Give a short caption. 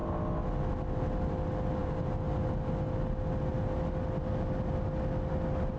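Aston Martin Vantage F1 Edition's twin-turbo V8 heard from inside the cabin at close to top speed, around 290 km/h: a loud, steady engine drone over heavy wind and road noise.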